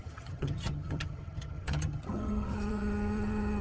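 A few switch clicks in a Robinson R44 Raven II helicopter cockpit, then about two seconds in a steady electrical hum starts and holds as the helicopter's electrics are powered up before engine start.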